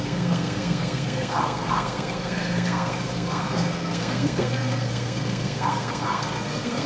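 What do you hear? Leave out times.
Hang-on-back aquarium filter running, water trickling steadily from it into the tank.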